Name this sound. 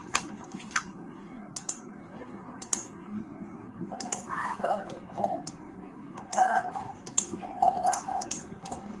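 computer keyboard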